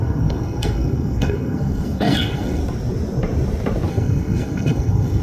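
A single short cough, about two seconds in, over the steady high chirring of crickets.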